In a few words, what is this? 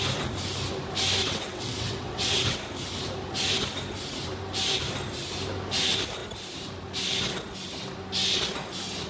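paper bowl machine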